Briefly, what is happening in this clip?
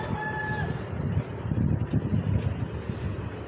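A steady rumble of wind and road noise while riding, with motor vehicles passing several times.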